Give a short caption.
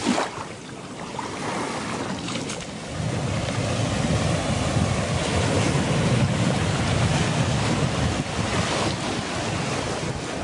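Sea waves breaking and washing onto a beach, rising and falling, with wind buffeting the microphone.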